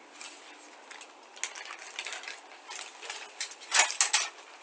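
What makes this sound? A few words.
plastic bag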